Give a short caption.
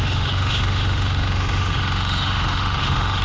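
Small engine of a walk-behind mini rotavator running steadily under load as its tines till the field soil.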